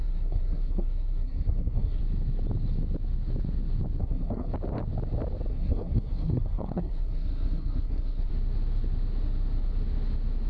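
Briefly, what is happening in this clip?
Passenger ferry's engines running steadily, heard on board as a loud low drone with a faint steady hum over it, and wind on the microphone.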